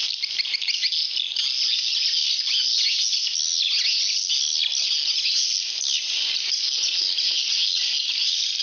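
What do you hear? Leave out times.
Recorded swiftlet calls played as a swiftlet-house lure track: a dense, unbroken, high-pitched twittering chatter of many birds.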